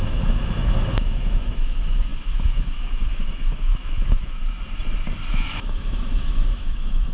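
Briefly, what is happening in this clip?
Wind rushing over the microphone of a moving motorcycle, over the low rumble of its engine and tyres on the road. The sound is steady.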